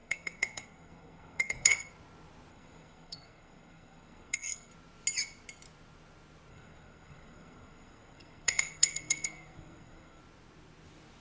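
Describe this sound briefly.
A metal spoon clinking and scraping against the inside of a glass jar of elderberry liqueur while fishing out soaked leaves. The sound comes in short clusters of ringing taps.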